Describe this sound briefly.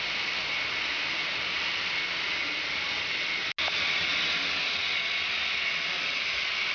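Model trains running on a layout: a steady whirring hiss of metal wheels rolling on the rails and small electric motors.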